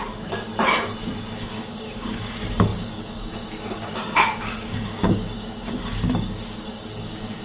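Handling noise from a small wooden box on a tabletop: a few brief taps, knocks and short scrapes spread across several seconds, over a steady faint hum.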